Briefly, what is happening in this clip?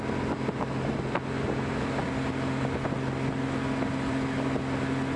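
Motorboat engine running steadily at towing speed, a constant low drone, with wind on the microphone and the rush of water.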